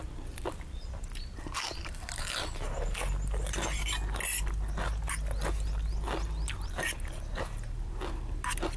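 A person chewing crisp lettuce leaf and noodles close to a clip-on microphone: crunchy bites and wet mouth clicks, with the loudest crunches about one and a half and four seconds in.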